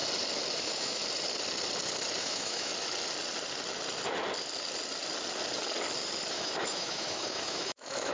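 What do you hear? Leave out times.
Wood lathe running with a turning tool cutting into a spinning cumaru blank: a steady scraping rush of the tool shaving the wood.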